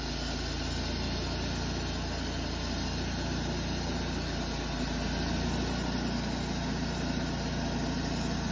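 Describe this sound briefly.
Cooks MP-32 bandsaw mill's engine running steadily while the band blade saws through a pine log.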